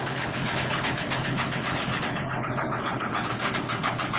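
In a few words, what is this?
combine harvester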